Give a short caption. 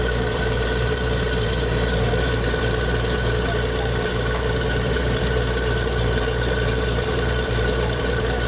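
Truck-mounted borewell drilling rig running steadily: its engine and power unit give a loud, constant hum with a steady whine over it.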